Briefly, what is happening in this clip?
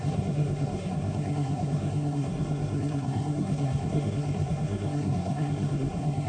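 Motor-driven rotor of neodymium magnets spinning at a steady high speed, a constant even hum with a fast flutter that does not change pitch.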